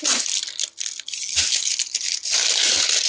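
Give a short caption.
Plastic toy packaging crinkling and tearing as an L.O.L. Surprise ball is pulled open by its pull tab.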